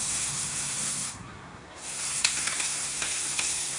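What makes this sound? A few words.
spray paint can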